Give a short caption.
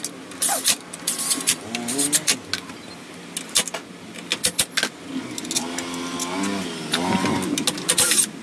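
Metallic clinks, knocks and rattles of hand tools and bolts as the aluminium CVT drive-belt cover is fitted back onto a Honda ADV350 scooter.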